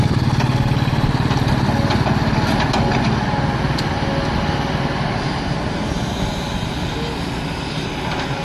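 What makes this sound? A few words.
excavator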